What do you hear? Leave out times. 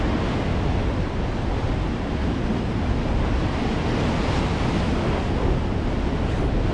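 Heavy surf breaking and washing over rock ledges, a steady loud rush, with wind buffeting the microphone.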